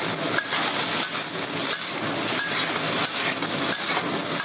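Baby bok choy sizzling in a hot wok just after soy and oyster sauce go in, stirred with a wok spatula that knocks and scrapes against the pan at a regular pace, about every half second.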